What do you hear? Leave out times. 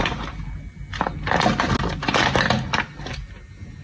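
Packet of whole coffee beans crinkling as it is handled and turned over in the hands, in several bursts of crackling with short pauses between.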